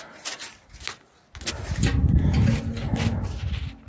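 Close handling and rubbing noise as a jumper wire is bent and worked in among the tractor's wiring: a sharp click about a second in, then a low rustling rumble that stops just before the end.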